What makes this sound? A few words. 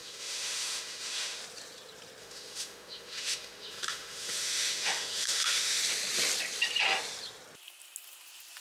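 broom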